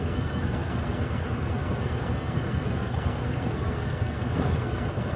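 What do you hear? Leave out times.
Consul Facilite 10 kg top-load washing machine in its spin cycle, after a mechanical overhaul.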